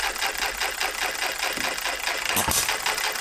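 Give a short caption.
Scale-model Farm Boy hit-and-miss engine running on its governor: a fast, steady mechanical clatter from the spinning flywheels and valve gear.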